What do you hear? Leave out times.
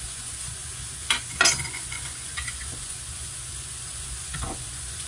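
Chopped onions sizzling steadily in a frying pan, with a utensil tapping and knocking against the pan as they are stirred.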